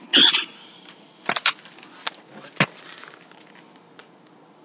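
A hardcover picture book being picked up and held open: a short rustle, then a few sharp taps and clicks as it is handled.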